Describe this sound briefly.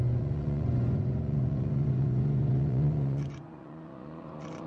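Beechcraft Bonanza F33A's piston engine running steadily, heard from inside the cabin.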